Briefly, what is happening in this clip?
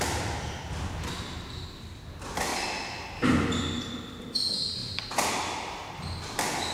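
A squash rally.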